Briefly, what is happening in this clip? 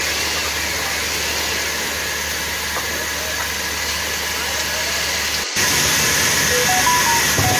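Large vertical band saw running and cutting lengthwise through a log: a steady hissing whir of the blade in the wood. The level shifts abruptly a few times.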